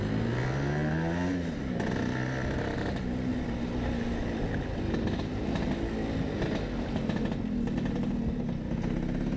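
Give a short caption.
Two-stroke Vespa scooter engine heard from the rider's seat while under way, its pitch climbing and dropping several times as it is revved up and backed off.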